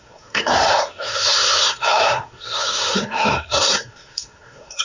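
A man's sharp, hissing breaths through the mouth, about five in four seconds: sucking in air against the burn of very spicy fire noodles.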